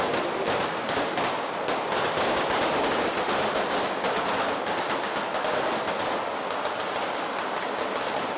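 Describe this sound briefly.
A string of firecrackers (a traca) going off along the street.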